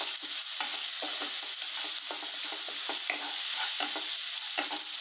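Chopped onion, green chillies, curry leaves and roasted peanuts sizzling in hot oil in a nonstick kadai. A wooden spatula stirs them, scraping the pan in quick repeated strokes.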